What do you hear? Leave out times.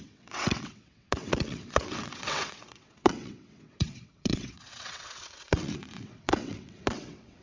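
Aerial fireworks going off in quick succession.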